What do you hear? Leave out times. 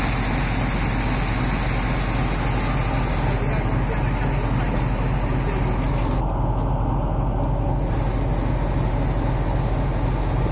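Boat engine running steadily, a constant low drone with no change in speed.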